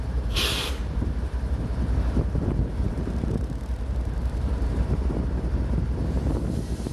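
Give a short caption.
CSX GE ES44AC diesel locomotive running as it rolls past.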